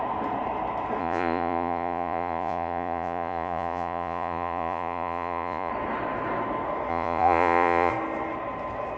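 O scale model freight cars rolling steadily along the track with a constant hum and rumble. About seven and a half seconds in comes a short blast of about half a second from a model locomotive's sound system.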